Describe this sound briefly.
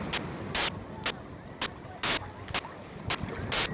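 Sea surf churning and washing around a phone held in the water.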